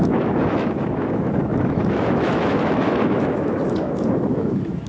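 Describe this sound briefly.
Wind buffeting the camera microphone, a loud, steady rumbling rush.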